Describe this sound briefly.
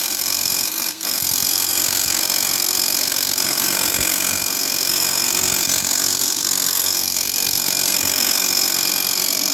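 Electric demolition hammer chiselling into a reinforced concrete wall, running steadily.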